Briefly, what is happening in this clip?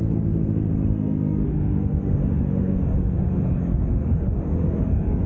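Motorcycle engine running while being ridden at road speed, its pitch rising and falling repeatedly with the throttle and gear changes.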